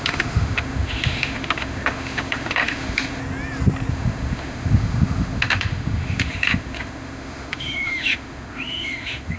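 Bull elk sparring, their antlers clacking and knocking together in irregular sharp clicks. Near the end come a few short high calls that rise and fall.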